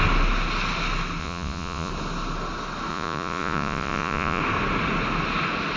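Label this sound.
ocean waves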